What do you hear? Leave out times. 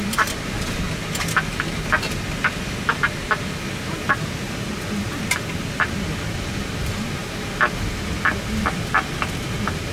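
Cockpit noise of an Airbus A320 taxiing: a steady low rumble with frequent short, irregular clicks over it.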